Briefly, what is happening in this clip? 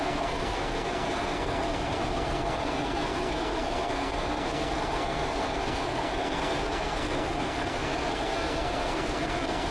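Cab of an ER2 electric multiple unit running along the line: steady running noise of wheels on the rails.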